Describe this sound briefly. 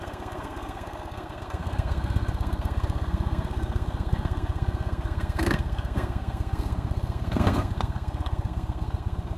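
Four-wheel-drive tractor engine running steadily under load as it drags a custom-made trenching blade through the soil.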